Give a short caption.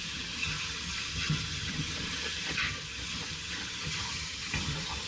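Steady sizzling hiss of food frying in a hot pan, with sharp crackles and ticks scattered throughout.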